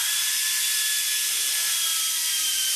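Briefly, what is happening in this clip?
Small right-angle pneumatic die grinder with a quick-change disc: a few clicks as the air hose's quick coupler snaps on.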